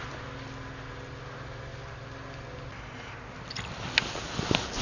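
Baitcasting reel being cranked on a lure retrieve: a steady low whirr that fades out about three seconds in, then a few light clicks and knocks.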